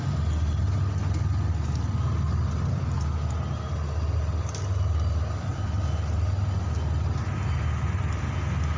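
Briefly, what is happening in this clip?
A steady low rumble, with a few faint light clicks now and then.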